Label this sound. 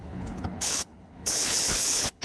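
spray gun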